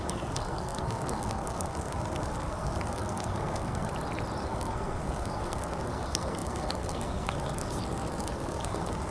Criquebeuf-sur-Seine, France - High tide
The high tide on the Seine river is called Mascaret. It arrives on the river like a big wave. On the mascaret, every beach reacts differently. Here the sand and gravels make a lot of small bubbles.